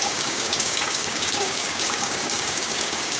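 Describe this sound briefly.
Heavy rain falling steadily on banana leaves and tree foliage: a constant hiss of rain with many small drop hits.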